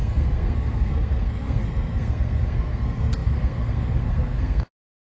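Steady low rumble of a car driving along an unpaved road, heard from inside the cabin, with one small click about three and a half seconds in; the sound cuts off abruptly near the end.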